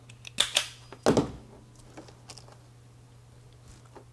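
Red FELO wire stripper, made by JOKARI, snapping shut on the insulation of wire ends: two sharp clicks about half a second in, then another quick pair just over a second in, followed by faint ticks from handling the wires.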